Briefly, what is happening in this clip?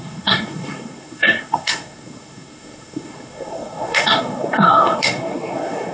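Typing.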